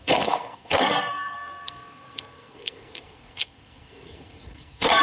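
Glock 23 .40 S&W pistol fired: two shots about two-thirds of a second apart, then a third shot about four and a half seconds in. A steel target rings with a clear metallic ping after the second and third shots.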